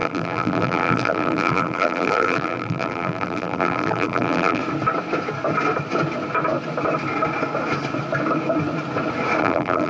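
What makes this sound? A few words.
vehicle engine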